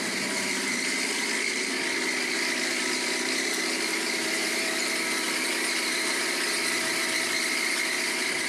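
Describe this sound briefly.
Boat lift's engine running steadily, with a constant high whine over the engine note.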